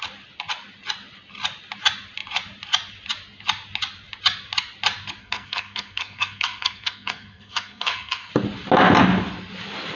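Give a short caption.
A pencil being sharpened with a utility knife.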